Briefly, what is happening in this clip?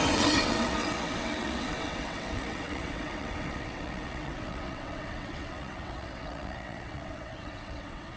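Sydney double-deck electric train passing and running away along the line, its wheels squealing with steady high tones.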